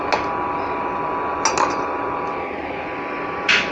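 A handful of sharp clicks and clinks as a plastic food container and a stainless-steel lunch box are handled and set down: a pair just under two seconds in, and a longer scrape-like knock near the end. A steady hum runs underneath.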